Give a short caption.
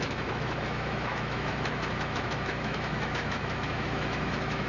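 Hydraulic log splitter running steadily under its engine while its ram drives hardwood rounds through the wedge, the wood cracking and splintering apart.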